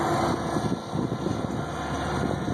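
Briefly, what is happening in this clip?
SAB Goblin 700 electric RC helicopter in flight: a whine from the motor and drivetrain that shifts in pitch, over the rush of the rotor blades, swelling and fading as the helicopter moves.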